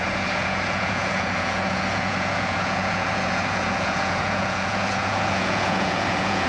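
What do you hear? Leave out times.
Diesel engines of a Versatile tractor pulling a potato harvester and a potato truck running alongside, a steady mechanical drone.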